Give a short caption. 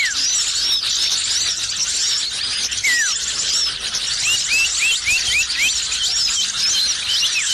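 Loud, dense chorus of many small songbirds chirping and twittering over one another, high-pitched, with quick runs of short repeated notes now and then. It is a bird-catcher's lure recording of noisy small birds, used to call wary birds down.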